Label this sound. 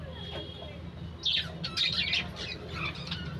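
budgerigar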